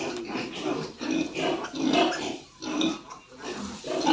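A nursing sow and her newborn piglets grunting, with short calls about two a second and the loudest near the end.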